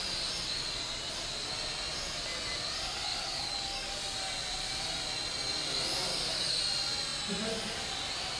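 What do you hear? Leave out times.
Small toy quadcopters, a Hubsan X4 and a Syma X5C, flying: a steady high propeller whine whose pitch wavers up and down as the motors speed up and slow down.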